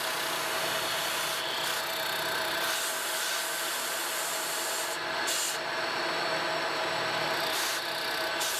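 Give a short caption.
Milling machine running.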